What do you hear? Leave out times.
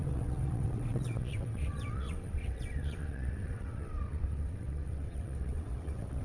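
Birds calling in the open.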